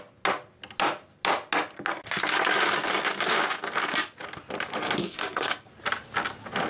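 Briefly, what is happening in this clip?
Mallet tapping on wooden boards clamped edge to edge in pipe clamps.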